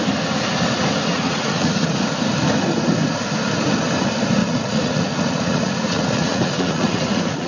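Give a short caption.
US Jetter 18 gpm high-pressure sewer jetter running steadily while its Warthog root-cutter nozzle works inside a sewer pipe, water gushing and churning out of the pipe opening. A continuous, even machine-and-water noise.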